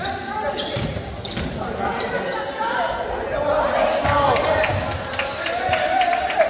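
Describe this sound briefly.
A basketball being dribbled on a hardwood gym floor, with sneakers squeaking and background voices echoing in a large gym.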